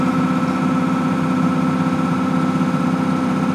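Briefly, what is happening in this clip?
Grain bag extractor and its unloading auger running steadily under power while emptying a grain bag, a constant machine drone with a steady low hum.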